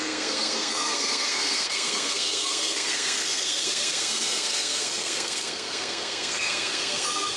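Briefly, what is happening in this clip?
Steady, loud rushing din of an aquarium's underwater viewing tunnel, with faint distant voices scattered through it.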